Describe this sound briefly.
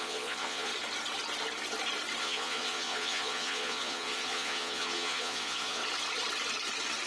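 Water running steadily across a miller table's sloped deck and pouring down its drain hole, with a steady low hum underneath.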